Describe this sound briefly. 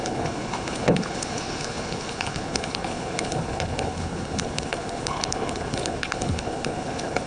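Littoral explosions where lava meets seawater at a collapsing ocean-entry lava bench: a steady rumbling rush with scattered sharp cracks and pops.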